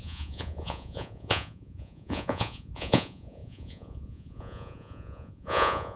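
A few sharp clicks and taps from a man handling playing cards at a table, then a short breathy rush about five and a half seconds in, over a low steady hum.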